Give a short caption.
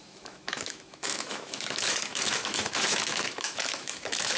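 Plastic cereal bag crinkling as it is handled and opened.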